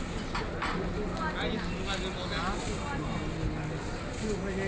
Guangqi Road, Shanghai - in the market
Walking through the Street, Traffic Sound, Walking through the market, Walking inside the old neighborhoods, Binaural recording, Zoom H6+ Soundman OKM II
Shanghai, China, 29 November, 10:05